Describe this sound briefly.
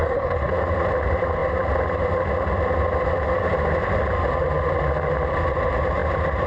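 Quadcopter's electric motors and propellers running in flight: a steady whine heard from the camera mounted on the craft itself.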